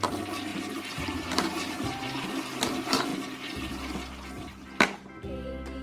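A toilet flushing with steady rushing water, as the toy figures go down into the toy toilets. Several sharp plastic clicks sound over it.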